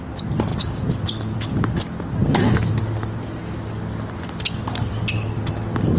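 Tennis rally: sharp knocks of the ball coming off the rackets and bouncing on the hard court at irregular intervals, the loudest about four and a half seconds in, over a steady low hum.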